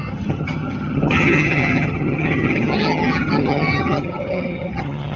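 People talking at a street stall over road traffic, with a few light knocks early on. About a second in, a motor vehicle passes close and the sound grows louder.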